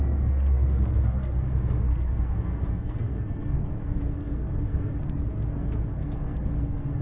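Truck engine running and road noise heard inside the cab while driving, a steady low drone. A steady humming tone joins about halfway through, with scattered light ticks.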